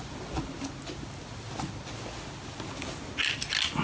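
Push pins being pressed through felt into a wooden board: two short crisp sounds close together near the end, otherwise near silence.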